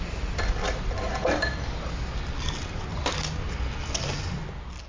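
Room ambience: a low steady hum with scattered light clinks and taps, like dishes or cutlery, fading out near the end.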